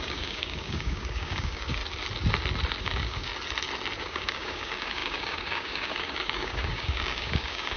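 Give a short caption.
Bicycle tyres rolling over a gravel path, a steady crackling hiss, with wind buffeting the microphone in low rumbling gusts.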